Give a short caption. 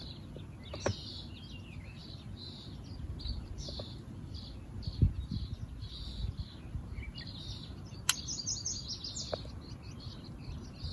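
Songbirds chirping, a quick run of short calls repeated steadily, over a low rumble with a few brief knocks and clicks.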